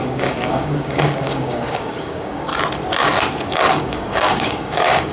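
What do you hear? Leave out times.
Close-miked chewing of banslochan (tabasheer, chalky bamboo silica) pieces, wet and dry together: sharp, brittle crunches come in runs.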